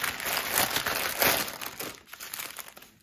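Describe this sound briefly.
Clear plastic packaging crinkling as packs of diamond-painting drill bags are handled.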